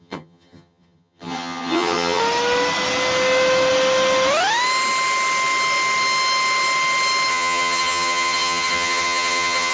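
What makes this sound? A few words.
router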